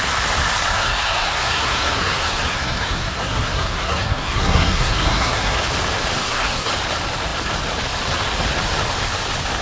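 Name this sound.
skis on snow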